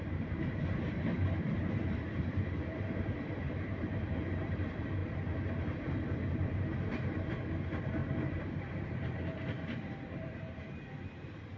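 Freight train cars rolling past close by: a steady rumble of steel wheels on rail with some clacking over the joints. The sound fades over the last few seconds as the end of the train goes by.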